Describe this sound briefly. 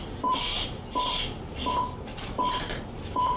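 Fetal heart monitor's Doppler heartbeat.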